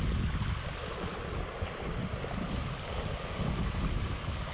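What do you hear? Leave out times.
Wind buffeting an action camera's microphone in gusts: a low rumbling that swells and drops, over a steady rushing hiss.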